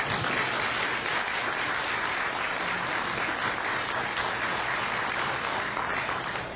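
Audience applauding: a dense round of hand-clapping that starts suddenly and dies away near the end.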